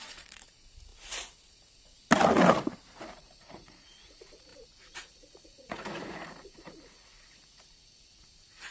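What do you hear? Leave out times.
A steel shovel scraping and crunching through wet concrete and gravel in a metal wheelbarrow, in runs of quick irregular strokes, among other scattered scrapes and knocks of stone and concrete work around a wooden post.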